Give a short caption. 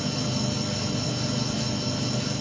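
IPSO 25 lb commercial front-load washing machine running a hot wash: a steady motor hum and drum rumble with a faint high whine.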